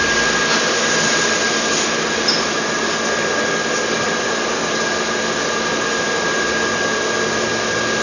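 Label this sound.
drone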